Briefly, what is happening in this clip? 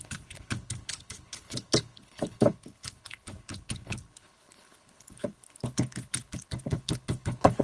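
Capercaillie breast meat being pounded flat for chops.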